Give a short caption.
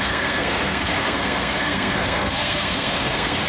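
Automatic toilet-paper roll cutting and packing line running: the log cutter, roll conveyors and packing machine together make a dense, steady machine noise.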